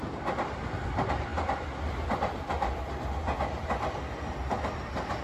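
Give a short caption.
Nankai Railway commuter train running past on the tracks below, its wheels clacking over the rail joints.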